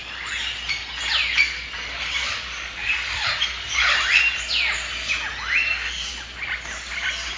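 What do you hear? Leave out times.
A chorus of many birds chirping and calling at once: dense, overlapping short chirps and quick falling whistles that carry on without a break.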